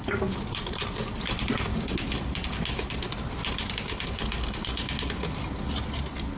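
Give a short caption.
Mongolian gerbil gnawing and shredding a strip of paper: rapid crisp clicks of its teeth in runs, with brief pauses.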